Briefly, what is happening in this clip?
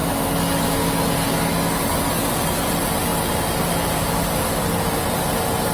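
Engine of a multi-axle modular heavy transporter running steadily as it drives slowly.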